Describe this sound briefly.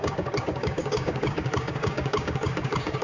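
Small motor and gearbox of an RC model tractor running steadily with a fast, even clatter while it pulls a disc plough through soil.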